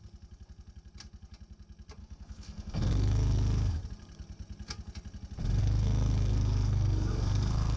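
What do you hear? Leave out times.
ATV engine running under changing throttle.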